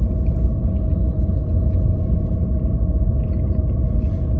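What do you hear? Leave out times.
Steady low rumble with a constant hum, heard inside a parked car's cabin while its engine idles.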